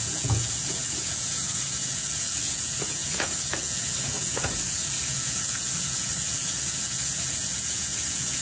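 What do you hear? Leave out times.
Bathroom sink tap running steadily.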